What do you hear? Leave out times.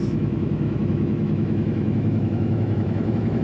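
Steady low engine drone and road noise heard from inside a vehicle's cabin while it cruises along a highway.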